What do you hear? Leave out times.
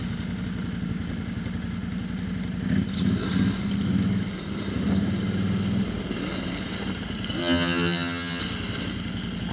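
Off-road vehicle engine idling steadily, revved up in short swells several times.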